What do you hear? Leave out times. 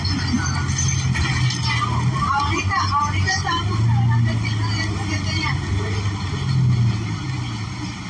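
Cabin sound of a moving New Flyer XN40 bus: the low drone of its Cummins Westport L9N natural-gas engine and Allison transmission, rising and falling in pitch with speed, with passengers' voices in the background.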